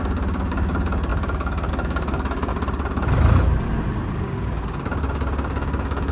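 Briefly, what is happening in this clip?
Farmtrac 60 PowerMaxx tractor's three-cylinder diesel engine idling steadily just after starting.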